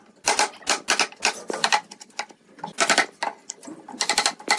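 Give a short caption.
Wood chisel chopping and paring out the waste of corner joints in a pine board: sharp, irregular knocks coming in quick clusters.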